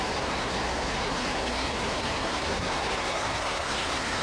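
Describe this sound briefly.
Shallow brook babbling and rippling over stones, a steady rush of running water.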